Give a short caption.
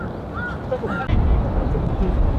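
Footballers shouting on the pitch: a few short faint calls early.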